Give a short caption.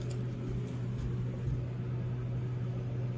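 Elevator car running.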